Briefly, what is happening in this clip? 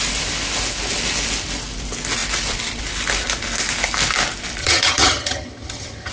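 Bubble wrap crinkling and rustling as it is cut open with scissors and pulled off a package, with irregular crackles and a few sharp snaps.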